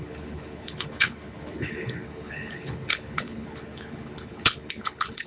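Taurus G2C 9mm pistol being taken down by hand: sharp clicks and short scrapes of the slide and its parts being pulled back and worked, the clicks coming thick and fast in the last second or so.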